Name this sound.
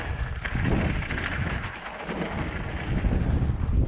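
mountain bike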